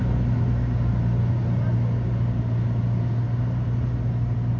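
Engine of a homemade truck running steadily, with an even low drone.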